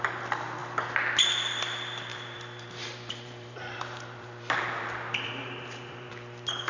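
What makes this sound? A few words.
table tennis ball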